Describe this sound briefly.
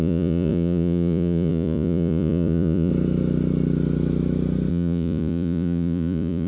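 Boxer 320 mini skid steer's engine running steadily as the machine works the dirt, with a few brief dips in its note.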